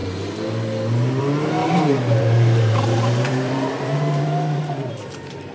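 An engine revving up, holding a raised speed, then easing off, followed near the end by two short sharp clicks.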